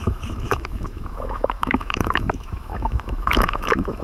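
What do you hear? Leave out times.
Water gurgling and sloshing in irregular swells, with many scattered sharp clicks.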